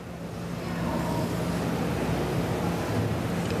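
Steady rushing background noise with a low hum underneath, growing a little louder about a second in.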